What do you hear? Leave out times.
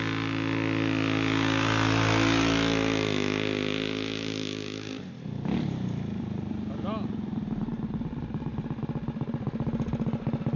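Hot-rodded single-cylinder four-stroke go-kart engine (billet flywheel and rod, 265 hot cam) revving up and down several times.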